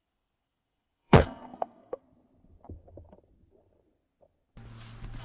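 A single loud rifle shot about a second in, sharp and dying away over half a second, followed by faint clicks and rustling. About four and a half seconds in, a low steady hum begins, with a few sharp knocks.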